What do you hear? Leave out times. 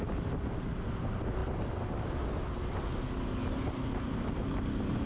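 Yamaha Lander 250's single-cylinder four-stroke engine running under way, its note swelling several times as the throttle opens, under a heavy rush of wind over the microphone.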